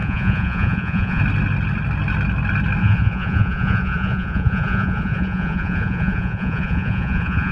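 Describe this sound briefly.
Pickup truck engine idling steadily through a side-exit Corvette-style exhaust with four tips just ahead of the rear wheel.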